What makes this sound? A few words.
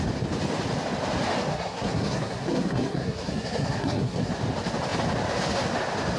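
train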